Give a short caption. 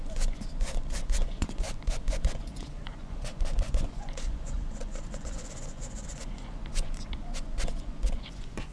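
Graphite pencil and a block eraser scratching and rubbing on drawing paper, close up on a clip-on microphone lying on the sheet.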